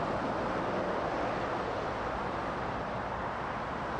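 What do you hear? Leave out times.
Articulated lorries, Scania tractor units pulling curtainside trailers, passing at road speed: steady tyre and engine noise that swells and fades as each goes by.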